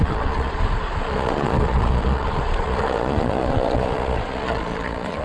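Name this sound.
wind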